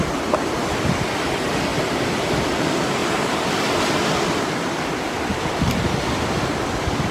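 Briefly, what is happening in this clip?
Sea surf breaking on the shore with wind on the microphone, a steady wash that swells and eases a little.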